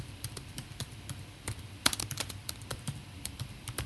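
Typing on a computer keyboard: irregular key clicks, with a quicker run of keystrokes about two seconds in.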